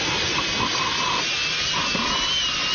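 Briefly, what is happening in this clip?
Ridgid cordless drill spinning a red ice auger, boring into lake ice: a steady motor whine over the hiss and grind of the blades cutting and throwing out ice chips.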